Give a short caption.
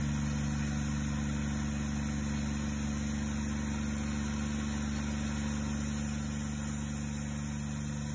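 Engine of a 50-inch wide portable bandsaw mill running at a steady pitch under load as the band blade saws through a large ash log.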